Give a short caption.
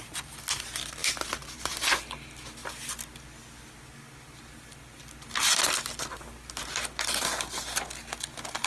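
Small safety scissors snipping into a sheet of printer paper, with the paper rustling and crinkling as it is bent and handled.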